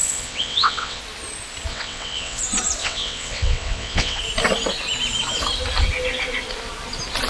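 Outdoor ambience of small birds chirping and calling, scattered short high calls, with a low rumble underneath from about halfway through.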